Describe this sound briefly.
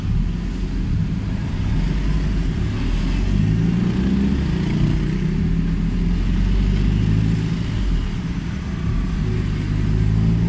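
Toyota Celica ST205's turbocharged four-cylinder engine and exhaust heard from inside the cabin while driving in slow traffic, the exhaust freshly repaired.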